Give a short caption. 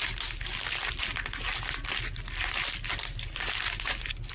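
Clear slime studded with short plastic tube pieces being squeezed and kneaded by hand, crunching and crackling in quick repeated bursts.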